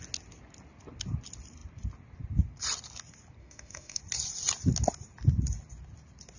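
Crinkling and rustling of a foil blind-bag wrapper and packaging being handled, in irregular short bursts with clicks and a few low thumps.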